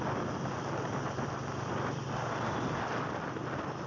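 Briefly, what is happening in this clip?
Steady engine hum with rushing wind and road noise from a vehicle moving along the road.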